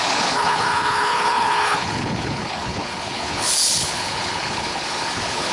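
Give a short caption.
A fire engine pulls out through heavy city traffic, its diesel and the passing cars making a dense rumble.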